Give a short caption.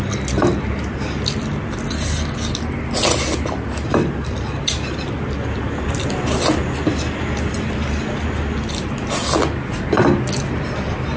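Close-up eating sounds: rice and dal squished by fingers on a plate and food chewed, heard as scattered soft wet clicks and smacks over a low steady hum.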